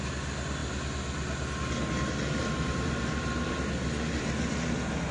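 Ford 3610 tractor's three-cylinder diesel engine working under heavy load as it pulls a fully loaded sugarcane trolley, with a steady low firing pulse. It grows a little louder about two seconds in.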